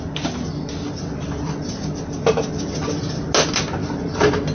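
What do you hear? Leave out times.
Metal spoon and spatula clinking and scraping against a stainless steel pot and a ceramic bowl while serving rice.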